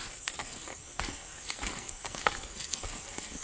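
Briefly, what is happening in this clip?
Footsteps crunching on a trail littered with dry bamboo leaves, an irregular run of small crackles and scuffs from people walking, over a steady high-pitched drone.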